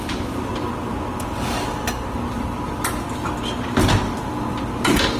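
Electric oven being closed: a few light metal clicks, then two loud clanks about a second apart near the end as the oven door is swung shut.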